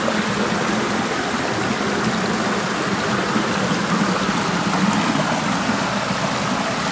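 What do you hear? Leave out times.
Small rocky stream rushing and splashing over stones and little cascades.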